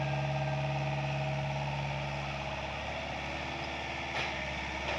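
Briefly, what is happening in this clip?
SDLG mini excavator's diesel engine running steadily while it digs, its note swelling and easing with the load, with a few faint knocks.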